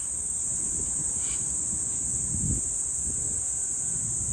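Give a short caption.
A steady, high-pitched chorus of insects trilling without a break, with wind gusting against the microphone in irregular low rumbles.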